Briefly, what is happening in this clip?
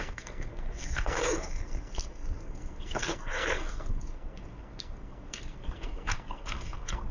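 Close-miked eating: wet biting and chewing of saucy food, with many small sharp clicks and smacks and a few louder, longer wet bursts.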